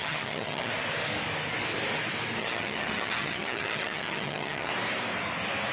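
Electrical short circuit arcing and burning at the overhead wires: a loud, steady hissing roar that does not let up.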